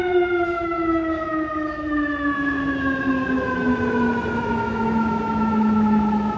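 Fire engine siren sounding one long wail that slides slowly and steadily lower in pitch after being wound up.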